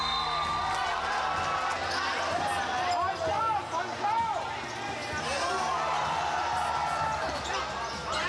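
Basketball bouncing on a court amid the chatter and calls of spectators and players.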